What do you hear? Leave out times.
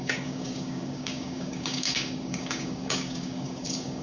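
Crab-leg shells cracking and snapping as they are broken apart by hand, in irregular sharp clicks, over a steady low hum.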